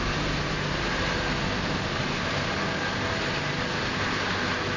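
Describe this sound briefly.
Loud, steady din of a ship's engine room: running machinery and ventilation.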